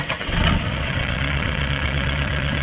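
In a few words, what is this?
tractor engine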